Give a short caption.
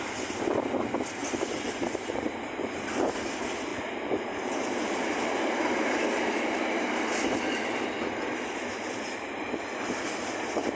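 Flat wagons of a freight train rolling slowly past, wheels clattering over the rail joints.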